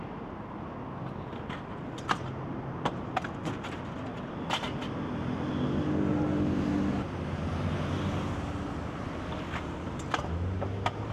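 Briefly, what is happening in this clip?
Stunt scooter wheels rolling on pavement.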